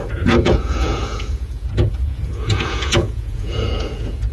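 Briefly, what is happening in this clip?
Small clicks and light knocks of a wire's terminal being fitted onto a stud and the wiring being handled, with soft rustling in between.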